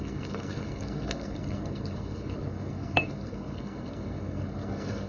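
Thick prawn and taro-leaf curry being ladled from a wok into a ceramic bowl: soft wet scooping and plopping with small ticks over a steady low hiss, and one sharp clink of the ladle against the bowl about three seconds in.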